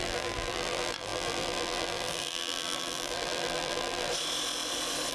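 Wood lathe running steadily while a turning tool cuts into the spinning wooden spindle: a scraping cut that swells twice, for about a second and then for a couple of seconds, with a single click about a second in.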